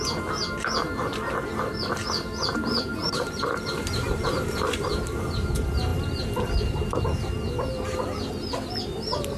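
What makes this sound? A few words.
chicken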